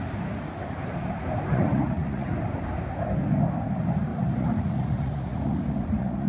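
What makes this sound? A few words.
jet aircraft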